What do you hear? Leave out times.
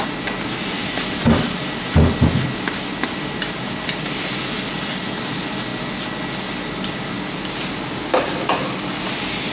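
Steady hum and hiss of a home aquarium's filter and air bubbler, with scattered sharp clicks and a few low knocks.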